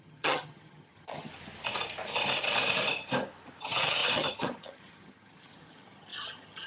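Loose metal hardware clinking and rattling: a single sharp click, then two bouts of jangling about a second long, with a few softer knocks near the end.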